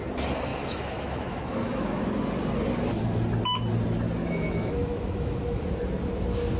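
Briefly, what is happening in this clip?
Steady rumble of a bus running.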